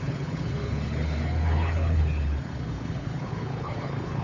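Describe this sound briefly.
Street traffic, mostly motor scooters and cars passing close by in a steady low rumble.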